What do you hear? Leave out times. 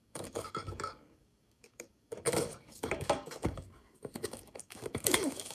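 Hobby knife cutting the plastic shrink wrap on a cardboard product box: irregular short scratching strokes.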